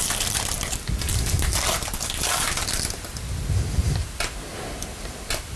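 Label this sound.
card pack wrapper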